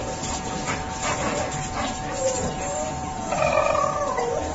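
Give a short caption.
Dog whining: a few short whimpers.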